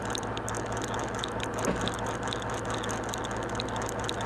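Conventional saltwater fishing reel being cranked to bring in line, its gears giving short sharp clicks about twice a second. Under it runs the steady low hum of the boat's engine.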